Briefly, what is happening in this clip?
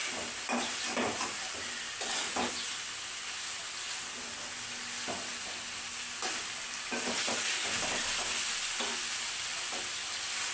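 Fish pieces and spice paste sizzling in an aluminium karai as a spatula stirs them, with scattered clicks and scrapes of the spatula against the pan. The masala is being fried down (koshano) with the fish.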